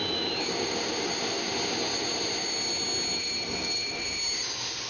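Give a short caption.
Hago siphon oil burner firing on a test bench: a steady rushing roar of flame and atomizing air.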